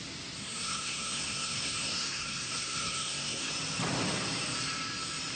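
Steady machinery noise of a metal-fabrication factory hall, swelling slightly about half a second in. About four seconds in there is a single sharp click as a filter cartridge is snapped onto a half-face welding respirator.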